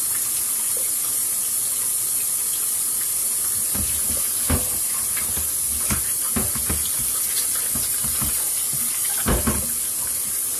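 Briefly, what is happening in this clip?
Kitchen tap running steadily into a stainless steel sink as a large plastic litter box is rinsed.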